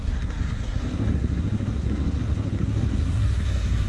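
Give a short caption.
Triumph Scrambler 1200XE's 1200 cc parallel-twin engine running steadily under way.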